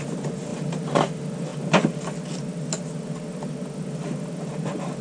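Paper pages of a handmade journal being turned by hand: two short papery flicks, about a second and two seconds in, with a fainter one soon after, over a faint steady room hum.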